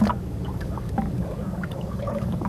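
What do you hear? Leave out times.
Shallow water sloshing and splashing around a plastic bucket held in the water.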